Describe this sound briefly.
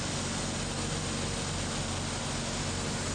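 Mobile crane's diesel engine running steadily at constant speed during a steel lift, a continuous low drone.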